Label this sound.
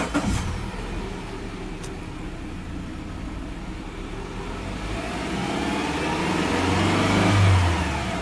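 car engine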